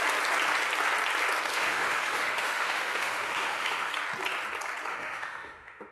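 Audience applauding steadily, the clapping fading away over the last second or so.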